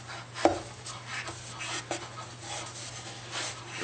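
Cloth rag wiping cleaner off the dirty metal top of a pressure chamber around its safety valve: a run of short rubbing strokes, with one sharp knock a little over half a second in.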